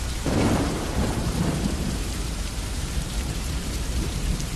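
Steady rain, with a low rumble of thunder that swells about half a second in and fades away.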